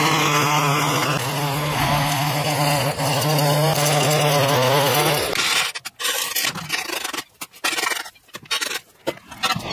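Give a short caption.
Small birds chirping and twittering.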